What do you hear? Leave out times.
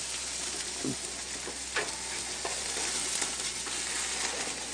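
Meat sizzling and frying on a grill, a steady crackling hiss with a few sharp clicks of metal tongs.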